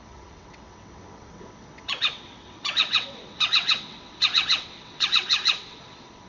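An owl calling: five quick clusters of three or four short, squeaky high notes, the first starting a little over one and a half seconds in and the last about a second before the end.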